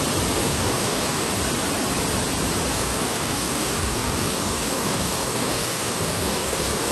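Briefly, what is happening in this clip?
Steady, even rush of falling water, as from a waterfall.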